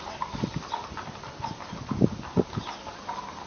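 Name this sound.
mulch rustling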